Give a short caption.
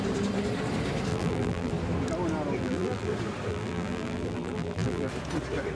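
PTMZ LM-2008 low-floor tram running close by: wheel-on-rail and motor noise, with whining tones that rise and fall as it moves.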